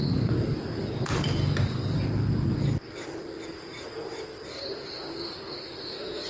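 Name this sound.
cricket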